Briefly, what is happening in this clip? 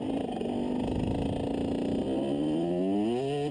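Dirt bike engine running steadily under the rider.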